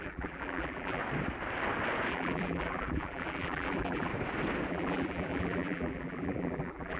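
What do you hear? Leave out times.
Wind buffeting the microphone of a camera on a moving bicycle, mixed with the rumble and rattle of the bike's tyres on a rough, patchy tarmac path, with an occasional sharp knock.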